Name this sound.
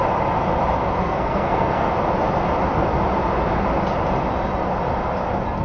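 light rail car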